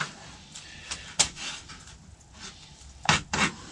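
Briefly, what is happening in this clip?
Kitchen knife cutting moose meat into small chunks on a cutting board.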